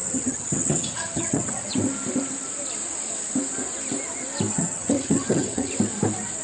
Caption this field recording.
…we are on the grounds of Siachilaba Primary School in the Binga district of the Zambezi Valley… listening to a geography class under a tree…